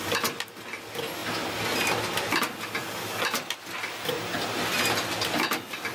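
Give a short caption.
Automatic switch assembly machines running.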